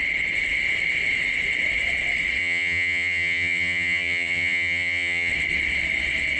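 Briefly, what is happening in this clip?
Steady, high-pitched chorus of crickets and other night insects trilling without a break, with a fainter, thinner trill higher up.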